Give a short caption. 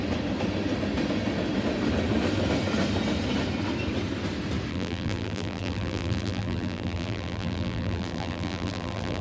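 Freight train of tank cars rolling past at close range: a steady rumble of steel wheels on rail with repeated wheel clicks over the joints.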